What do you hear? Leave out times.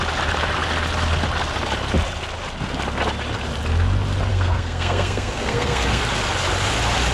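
Land Rover Freelander 2 driving through wet mud: a steady low engine drone under the noise of the tyres squelching and splashing through mud and puddles, with wind buffeting a microphone mounted outside by the wheel and a few knocks along the way.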